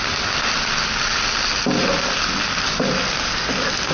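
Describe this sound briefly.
Sliced onion, celery, mushrooms and bell pepper frying over medium heat with a steady sizzle, stirred with a wooden spoon that scrapes and knocks softly against the pan a few times.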